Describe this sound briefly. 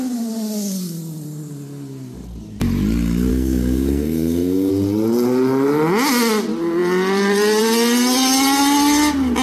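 A superbike's engine revving loudly through its exhaust.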